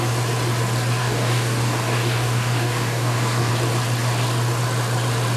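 Electric motor of a DIY mini band saw running steadily, spinning its aluminium drive wheel, with a constant low hum. The running water and pumps of nearby fish tanks give a steady hiss that largely covers the motor.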